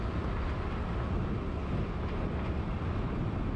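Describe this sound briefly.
Steady rush of wind and engine and road noise from a two-wheeler riding along a road, heard from a camera mounted on it.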